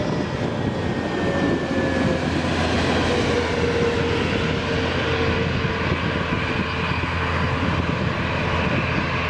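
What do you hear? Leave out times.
Airbus A321 airliner's jet engines on final approach and landing.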